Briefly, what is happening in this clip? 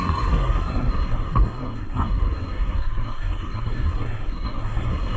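Motorcycle riding on a wet road, heard from the bike: steady wind rumble and road noise over the running engine, with a few sharp knocks as the wheels hit bumps and potholes.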